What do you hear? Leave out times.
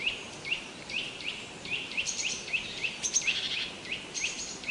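Small songbirds calling.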